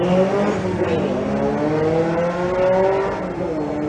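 Two drag-racing VW Beetles, one with a Subaru engine and one turbocharged, accelerating hard down the strip from the launch. Their engine notes climb in pitch through the gears, and gear changes break the climb.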